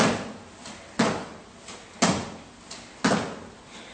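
Sneakers landing on a hardwood floor during jumping split squats: four landings about a second apart, each sharp and dying away quickly in the room.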